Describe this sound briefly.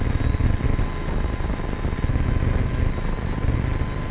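Small camera drone's motors and propellers whirring steadily, a high whine held over a fluttering low rumble of air buffeting its onboard microphone.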